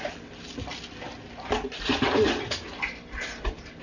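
Clothes being handled and unwrapped: velvet fabric and wrapping paper rustling, with a sharp click about one and a half seconds in and a short burst of rustle just after.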